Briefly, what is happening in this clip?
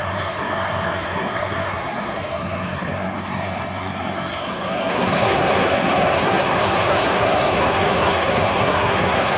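Combine harvester running steadily while threshing wheat and unloading grain into a tractor-drawn grain cart, with the tractor's engine alongside.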